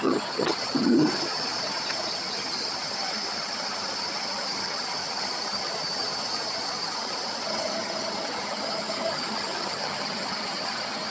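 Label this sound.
insects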